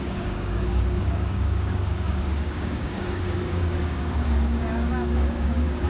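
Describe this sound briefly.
Steady low rumble of dockside heavy machinery as a ship's grab crane unloads bulk cargo.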